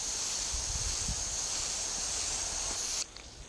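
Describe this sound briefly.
Chapin hose-end sprayer spraying a weed-killer mix onto the lawn from a garden hose.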